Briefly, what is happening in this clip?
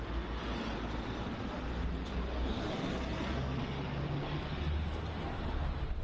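Road traffic: a steady low rumble of vehicle engines, with engine notes that swell and fade as vehicles pass.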